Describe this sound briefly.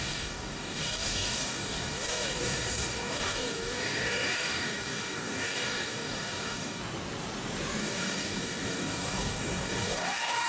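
Brushless micro quadcopter motors (DYS 1104 4000kv with Gemfan 3025 props) whining in flight, the pitch rising and falling with the throttle.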